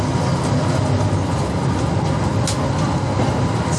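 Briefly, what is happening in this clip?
Cabin noise inside a KiHa 189 series diesel express railcar running at about 115 km/h.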